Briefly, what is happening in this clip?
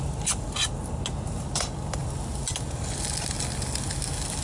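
Egg frying in a small metal pan on a gas camping stove, sizzling, with scattered clicks and scrapes of a metal spatula and pot gripper against the pan.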